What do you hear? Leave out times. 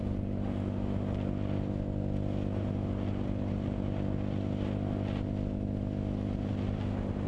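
Motorcycle engine running at a steady cruising speed, heard from the rider's own bike, its pitch holding nearly constant, over a steady rush of wind and road noise.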